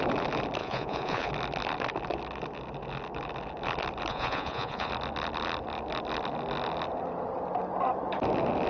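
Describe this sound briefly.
Wind rushing over the microphone and tyre noise on asphalt from a Trek Madone 2.5 road bike ridden at about 25 to 37 km/h, with a few sharp clicks from bumps.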